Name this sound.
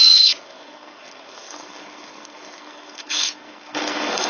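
chainsaw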